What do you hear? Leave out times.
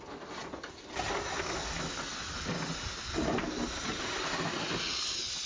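Steam locomotive Merddin Emrys, a Ffestiniog Railway double Fairlie, letting off steam.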